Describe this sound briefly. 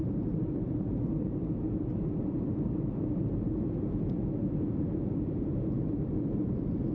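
Steady engine and airflow noise inside the cabin of a Boeing 737-500 with CFM56-3 turbofans, heard during the descent.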